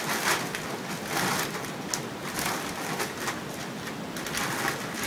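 Large sheets of wrapping paper rustling and crinkling in short, irregular rustles as a toddler crawls over and pushes them.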